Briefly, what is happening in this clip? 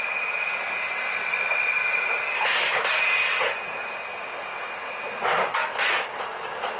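Motor-driven flatbed lithographic proof press running with a steady high whine, with clanks and knocks from its moving bed and cylinder carriage.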